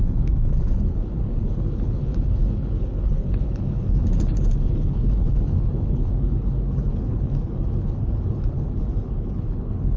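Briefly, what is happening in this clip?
Steady low rumble of a car's engine and tyres heard from inside the cabin while driving, swelling a little in places.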